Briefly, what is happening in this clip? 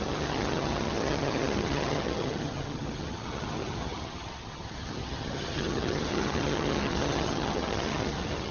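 Mediterranean surf breaking and washing up a sandy beach.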